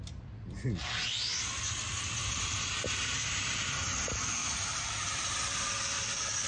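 A power grinder spins up about a second in, its pitch rising quickly, then grinds steadily with a harsh hiss.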